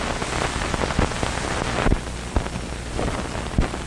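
Surface noise of an old film soundtrack between commercials: a steady hiss with a faint low hum, broken by scattered clicks and pops. The loudest pop comes near the end.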